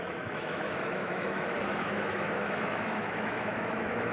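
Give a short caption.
Toyota Land Cruiser hardtop's engine running steadily as the 4x4 drives along a rough dirt track.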